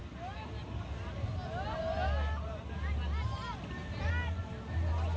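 Deep bass from a horeg sound-system rig's speakers, coming in uneven heavy pulses, under a crowd's shouting voices.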